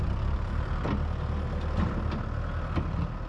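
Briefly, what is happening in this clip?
Heavy diesel earthmoving machine working: the engine runs steadily under changing load, with a higher whine and scattered sharp metallic knocks.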